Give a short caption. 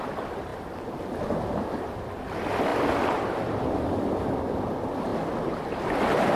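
Light waves washing onto a pebble beach.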